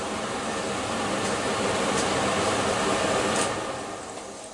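Kitchen extractor hood fan running with a steady hum and hiss, over the sizzle of pork rinds frying in fat. The fan noise dies away near the end as the extractor is switched off.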